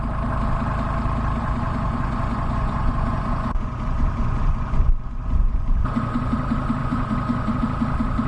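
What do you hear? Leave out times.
Mercedes T1 camper van engine idling steadily as it warms up, with an even beat and a steady whine above it.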